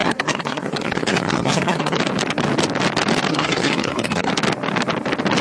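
Heavy wind buffeting the microphone aboard an open motorboat running fast over choppy sea, mixed with the boat's engine and the rush of water.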